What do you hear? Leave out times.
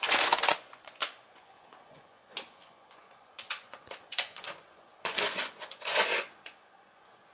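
Bag of dried bonito flakes rustling and crinkling in short, irregular bursts as handfuls are taken out and scattered into a pot of stock.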